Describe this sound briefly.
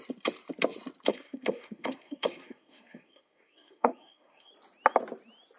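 Knife chopping on a wooden cutting board.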